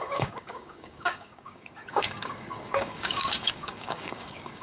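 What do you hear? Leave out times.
A hen clucking now and then, among sharp cracks and knocks of thin wooden kindling sticks being handled and laid into a metal grill.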